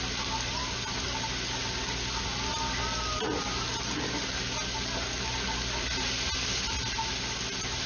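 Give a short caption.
Steak, mushrooms and red onions sizzling steadily on a hot stovetop griddle.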